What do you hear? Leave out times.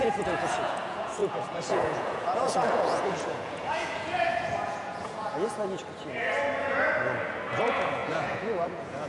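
Curling players' voices calling out on the ice while brooms sweep a stone, with scattered sharp knocks.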